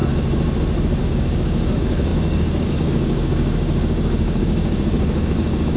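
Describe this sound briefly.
Helicopter in flight, heard from inside the cabin: a steady, unbroken drone of rotor and engine with a thin high whine over it.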